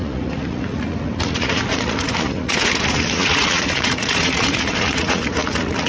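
Sheet of deli wrapping paper crinkling and rustling as it is folded around a cheesesteak sub. The crinkling starts about a second in and gets louder about two and a half seconds in, over a steady low hum.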